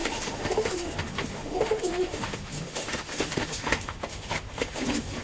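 Racing pigeons cooing, a run of low, wavering coos repeated every second or so, with scattered short rustles and knocks.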